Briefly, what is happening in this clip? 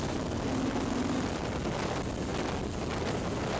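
Harley-Davidson Night Train's Twin Cam V-twin, bored out to 103 cubic inches with a Screaming Eagle Stage II big bore kit, running as the bike is ridden.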